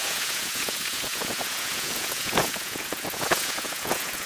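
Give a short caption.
Wind buffeting an action camera's microphone.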